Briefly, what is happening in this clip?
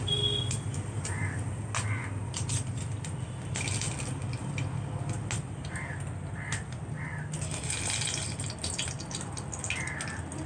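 Cumin seeds and whole spices (bay leaves, cardamom, cinnamon) frying in hot oil in a non-stick kadai: a steady sizzle with sharp pops scattered throughout.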